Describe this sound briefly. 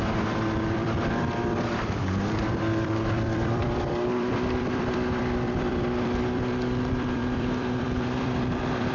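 Motorboat engine running under way, steady, its pitch dipping and rising a few times as the throttle changes.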